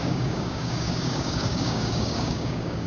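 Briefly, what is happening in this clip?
Outboard motors of a center-console boat running at speed through choppy inlet water.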